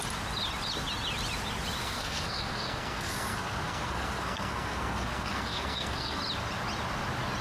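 Wind rumbling over a clip-on microphone, with small birds chirping in two short bouts, and a single light click about four and a half seconds in as the putter strikes the ball.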